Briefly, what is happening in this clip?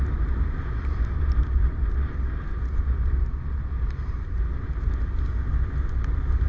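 Wind buffeting the microphone of a camera on a moving motorcycle ridden in light rain, a steady low rumble, with tyres hissing on the wet road. A few faint ticks sound here and there.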